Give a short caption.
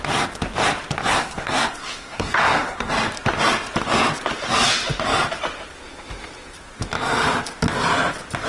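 Repeated scraping strokes of a hand tool cutting along a strip of leather laid on a wooden workbench, shaping a storm welt by hand.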